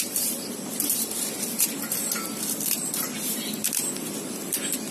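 Moringa (malunggay) leaves being stripped from their stems by hand into a stainless steel bowl: irregular sharp little snaps and ticks, about one a second.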